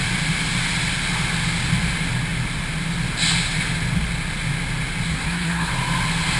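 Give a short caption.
Steady low mechanical hum inside a touchless car wash bay, heard from a roof-mounted GoPro.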